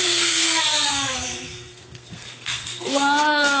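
A young child's voice making two drawn-out wordless vocal sounds, each sliding down in pitch. The first comes at the start with a breathy, hissy onset; the second begins about three seconds in.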